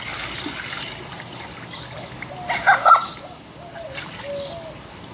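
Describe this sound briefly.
A person jumping feet-first into a galvanized metal washtub of water.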